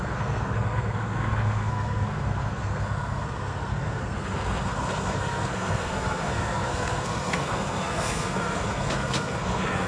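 Heavy diesel engine running steadily with a low, even drone, with a few light clicks in the second half.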